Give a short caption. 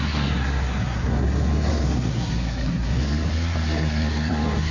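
Ursus 1224 tractor's diesel engine running hard under heavy load.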